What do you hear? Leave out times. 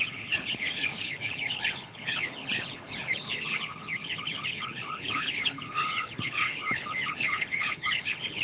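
A brood of francolin chicks peeping continuously, a dense chatter of short high cheeps. Now and then a longer call slides down in pitch.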